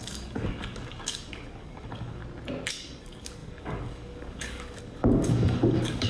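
Close-miked eating sounds: chewing with wet mouth clicks and crackles, and light chopstick clicks. A louder knock and clatter comes about four and a half seconds in as the wooden chopsticks come down by the board.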